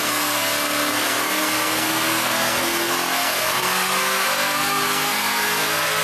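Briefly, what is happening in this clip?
Freshened Pro Power racing engine running hard under test, its pitch wavering as it is held at high revs.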